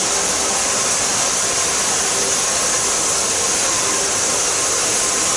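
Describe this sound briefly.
Steady loud hiss of steam from Merchant Navy class steam locomotive 35028 'Clan Line', with no exhaust beats.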